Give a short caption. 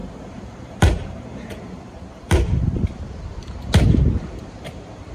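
A medicine ball thrown back and forth between two people, with a sharp smack each time it is caught in the hands.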